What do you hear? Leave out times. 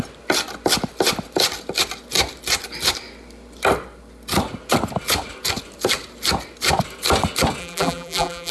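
Kitchen knife chopping celery on a wooden cutting board.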